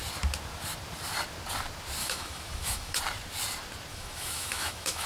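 Fingertips rubbing and scraping dry semolina and gram flour around an earthen plate, soft and scratchy, with a few sharp ticks scattered through.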